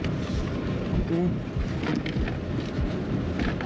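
Handling and rustling sounds as a pickup truck's center console lid is opened, with one sharp click about two seconds in, over a steady low rumbling noise.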